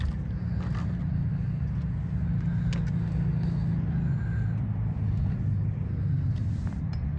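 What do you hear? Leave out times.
Steady low outdoor rumble, with a few faint, irregularly spaced knocks of footsteps crossing a playground bridge.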